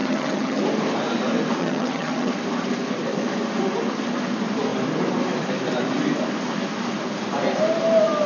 lyon - biennale d'art contemporain, redlake
13 September 2011, 17:27